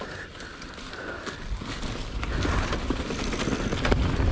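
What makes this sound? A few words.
wind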